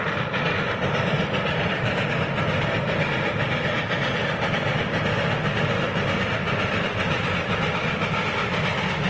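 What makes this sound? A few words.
steam train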